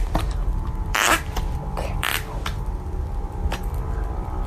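Slime being squished and pressed by hand: three short, sharp squelches about a second apart, with a few fainter clicks after them.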